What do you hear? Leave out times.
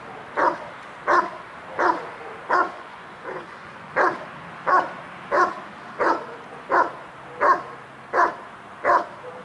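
Rottweiler barking at a helper in a protection blind, the hold-and-bark stage of IPO protection work.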